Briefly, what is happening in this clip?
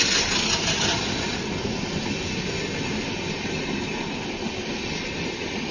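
Passenger train running along the track, heard from on board.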